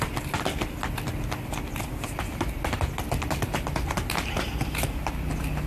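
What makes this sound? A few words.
footsteps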